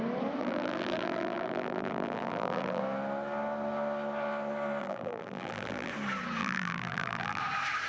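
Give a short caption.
BMW M3 E92's V8 revving up and down at high revs as the car drifts.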